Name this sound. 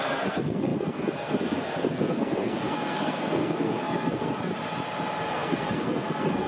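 train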